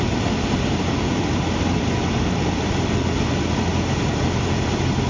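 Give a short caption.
Cessna 172's piston engine and propeller droning steadily, heard from inside the cabin as the plane descends on final approach.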